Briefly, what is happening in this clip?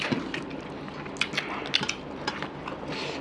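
Eating by hand from steel plates: many short clicks and squelches of fingers kneading rice and curry against the metal, with mouth sounds of chewing.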